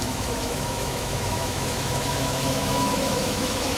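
Heavy rain pouring onto a wet paved street, a steady dense hiss, with a motor vehicle's engine running underneath.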